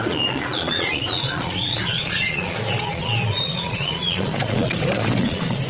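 Many caged songbirds at a bird market chirping and calling over one another in short, warbling notes. A cluster of short, sharp sounds comes about five seconds in, likely a bird fluttering its wings in a cage.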